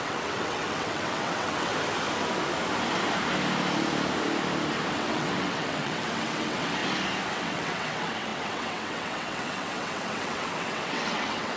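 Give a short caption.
Steady rushing noise of an electric commuter train and its surroundings near the track.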